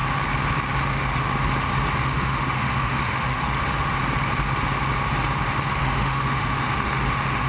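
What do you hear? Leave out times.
Open-cockpit biplane's engine running steadily in flight, with the airstream rushing past.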